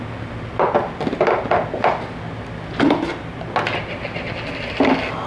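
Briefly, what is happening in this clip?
A cardboard Pringles can being handled.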